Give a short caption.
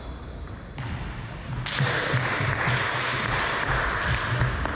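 Table tennis ball clicking off the bats and the table during a short rally.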